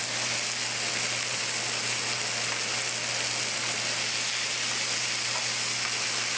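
Chicken pieces with sliced onions and celery sizzling steadily in olive oil in a pan over a high flame, with a steady low hum underneath.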